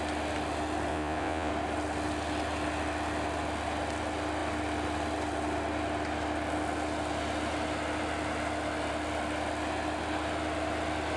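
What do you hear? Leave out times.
Diesel engine of a Vimek 404 T3 small forestry harvester running at a steady note.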